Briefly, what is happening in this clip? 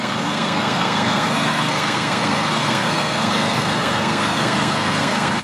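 Manhole ring-cutting machine running, its spinning toothed wheel milling the asphalt in a circle around a manhole cover.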